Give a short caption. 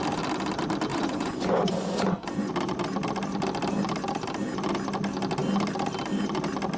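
A printing machine clattering steadily as paper runs through it.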